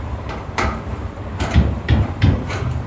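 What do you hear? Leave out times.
Small, irregular metallic clicks and taps as a screwdriver works the screws holding a brass clock dial plate to its pillars, with metal tapping on brass.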